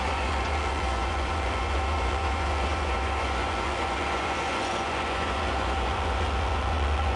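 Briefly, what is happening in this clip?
Heavy diesel engine running steadily: a constant drone with a deep low rumble and a few steady whining tones.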